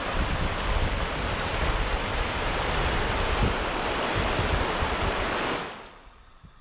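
Fast, shallow river rushing over rocks, a loud steady noise, with wind buffeting the microphone. It fades out about five and a half seconds in.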